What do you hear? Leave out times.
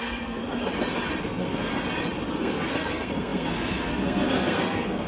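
Freight cars of a long mixed freight train rolling past close by at speed. The wheels rumble and clatter steadily on the rails, and the sound swells and eases as each car goes by.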